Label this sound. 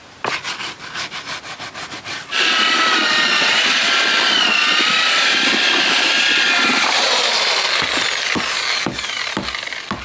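power drill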